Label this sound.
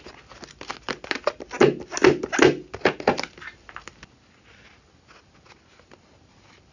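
balloon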